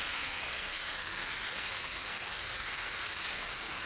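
Food frying in a hot pan on a gas hob, a steady sizzle, as sauce is poured into it.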